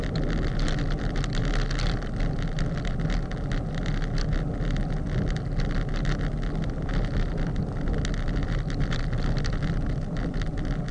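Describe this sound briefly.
Wind rushing over the microphone of a camera on a moving road bicycle, heaviest in the low rumble, with steady tyre noise on coarse chip-seal road and faint irregular ticks.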